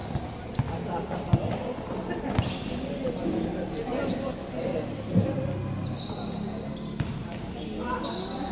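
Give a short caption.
A basketball bouncing on a hard gym floor during live play, with scattered knocks and indistinct voices echoing in a large hall.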